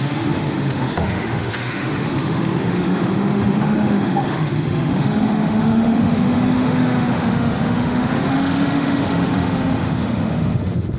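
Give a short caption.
Automated side-loader garbage truck's diesel engine running steadily.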